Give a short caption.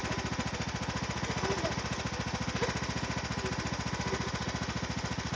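John Deere riding lawn tractor's engine running with a fast, even pulsing beat.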